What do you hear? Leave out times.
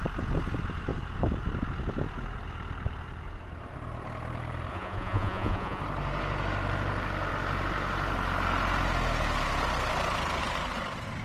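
International Harvester 644 tractor's four-cylinder diesel engine running as the tractor is driven.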